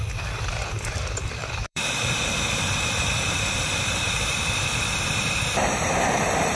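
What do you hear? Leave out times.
Portable butane camping stove burner hissing steadily under a stainless gooseneck kettle as the water heats.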